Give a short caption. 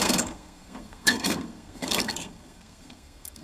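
Riding mower's gear shift lever being moved through its notched gate.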